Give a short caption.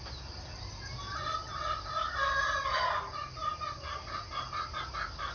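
Chickens calling in the background.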